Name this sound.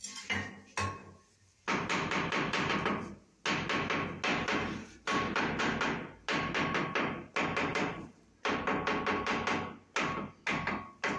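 tile scraping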